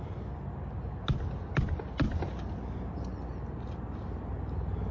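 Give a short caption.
Hammer driving roofing nails into asphalt shingles.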